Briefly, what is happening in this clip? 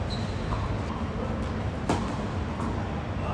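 Tennis racket striking the ball on a flat serve.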